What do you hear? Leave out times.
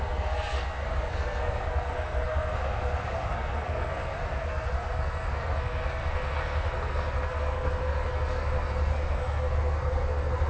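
Steady wind rumble on the microphone, with the steady hum of an RC model airplane's motor and propeller in flight.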